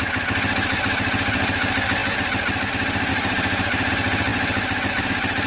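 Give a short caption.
Husaberg single-cylinder four-stroke dirt bike engine idling steadily, heard close up, with no revving.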